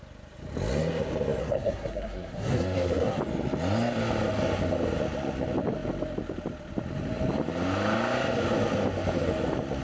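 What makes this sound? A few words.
car exhaust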